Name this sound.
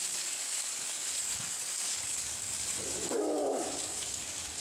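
puppy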